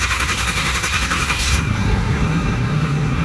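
Ford F450's Power Stroke diesel engine being started: the starter cranks with a rapid even chatter, the engine catches about one and a half seconds in, and it settles into a steady, smooth and quiet idle.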